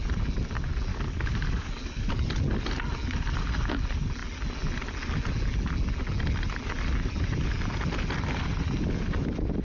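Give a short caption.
Mountain bike riding over loose, rocky singletrack: a steady rumble of wind on the handlebar microphone, tyres crunching over gravel and rock, and scattered clicks and rattles from the bike.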